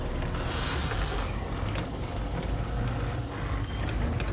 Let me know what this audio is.
Sound effects > Other mechanisms, engines, machines
garage door opening and closing exterior and interior 06262025
garage door opening and closing sounds, exterior and interior.
big, car, close, closing, door, doors, exterior, factory, foley, garage, house, household, huge, industrial, interior, machine, machinery, mech, mechanism, motor, open, opening, recordings, shut, slam, vehicle